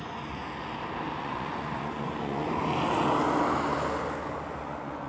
Soundscapes > Urban
What: Car passing by sound Where: in Hervanta, Tampere on a cloudy day Recording device: samsung s24 ultra Purpose: School project